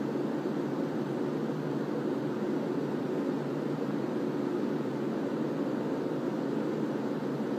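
Steady, unbroken low hum with hiss: the room's constant background noise, with no other events.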